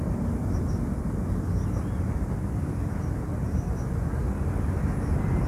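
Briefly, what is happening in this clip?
Pickup truck driving up over rough ground.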